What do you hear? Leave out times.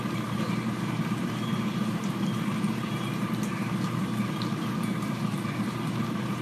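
Steady whirring hum of a running kitchen appliance fan, with faint scattered crackles from meat frying in the pan.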